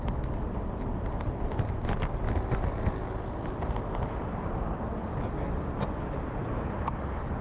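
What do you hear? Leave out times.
Steady low rumble of wind and road noise on a bicycle-mounted camera while riding, with scattered clicks and rattles from the bike.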